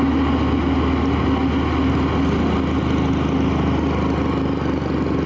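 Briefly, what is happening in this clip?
Diesel engine of a LiuGong vibratory roller compactor running steadily while compacting a gravel road bed, a continuous heavy drone with a low rumble.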